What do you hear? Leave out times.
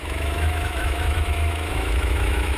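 A 9 hp go-kart engine heard from onboard, lapping a track: its pitch climbs along each straight and drops sharply into each corner, over a heavy low rumble.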